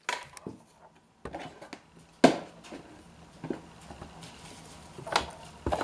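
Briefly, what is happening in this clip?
Kitchenware being handled: dishes and utensils clatter and clink.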